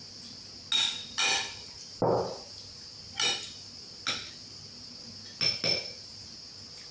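Metal cutlery clinking and knocking against a ceramic plate and a small glass bowl: about seven separate sharp clinks spread over several seconds, the loudest a duller knock about two seconds in.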